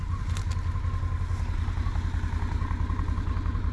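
Side-by-side UTV's engine idling with a steady low rumble, and a couple of light clicks about half a second in.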